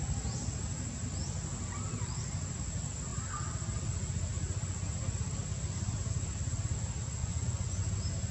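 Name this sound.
outdoor ambience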